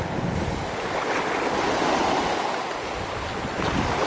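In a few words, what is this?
sea waves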